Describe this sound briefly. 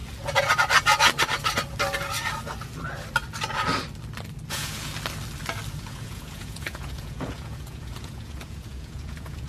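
Eggs and lamb sausages sizzling in fat in a heavy steel frying pan over campfire coals, with a spoon scraping and clinking against the pan.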